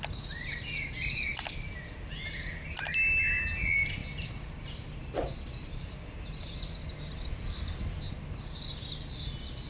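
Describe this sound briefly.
Birds chirping in short scattered calls over a steady low outdoor background rumble.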